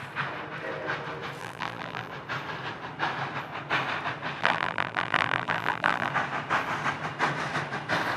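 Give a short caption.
Train hauled by an ALCO 0-6-0 steam locomotive, running by and growing steadily louder: steam hissing and dense clicking of wheels over the rails.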